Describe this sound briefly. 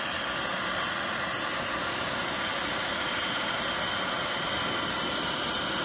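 Vacuum cleaner running steadily, its nozzle sucking gunk out of the rain-well drain hole in a car body, with a loud rush of air.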